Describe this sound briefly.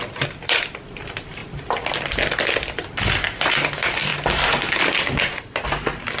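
A plastic candy packet crinkling and rustling as it is handled and opened.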